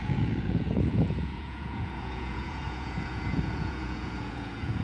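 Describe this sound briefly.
JCB telehandler's diesel engine running, its speed rising and falling as the machine drives and lifts a round bale. Irregular low rumbles come and go over the engine note.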